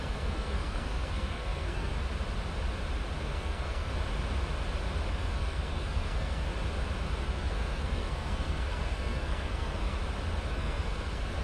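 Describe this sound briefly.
Steady airflow and engine noise inside an Airbus A320 in cruise, an even hiss over a heavier low rumble, unchanging throughout.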